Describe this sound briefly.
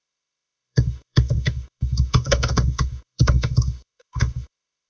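Typing on a computer keyboard.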